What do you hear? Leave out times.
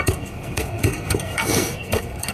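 Hand tamp with a 10-by-10-inch plate striking the ground again and again to compact the base for brick steps.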